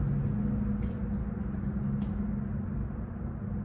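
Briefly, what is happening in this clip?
Steady low hum of an electric fan running.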